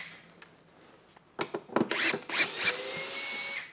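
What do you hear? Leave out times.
Cordless driver backing screws out of a plywood crate panel. It starts in short trigger bursts.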